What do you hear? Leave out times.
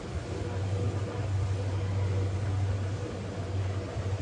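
Motorboat running at speed: a steady low engine hum under a constant rush of wind and water noise.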